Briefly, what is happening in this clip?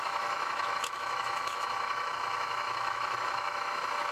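Drill press running steadily with a countersink bit as it cuts countersinks for Corby bolt heads into a knife handle scale.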